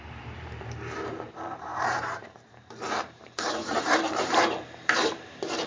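A ladle scraping against an iron kadai in repeated, uneven strokes as thick beetroot and sugar paste with nut powder is stirred. The paste has cooked down until its water is gone.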